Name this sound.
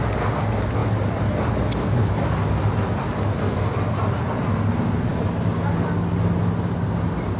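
traffic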